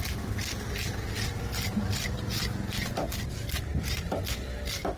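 A knife blade scraping the scales off a whole fish: a quick run of short rasping strokes, about three a second, with a few louder knocks of the blade in the second half.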